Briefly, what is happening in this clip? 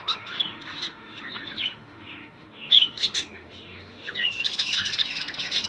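Several budgerigars chattering.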